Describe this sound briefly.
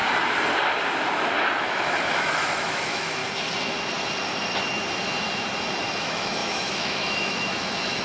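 Airbus A340-300's four CFM56 turbofan engines as the airliner rolls out and slows after landing.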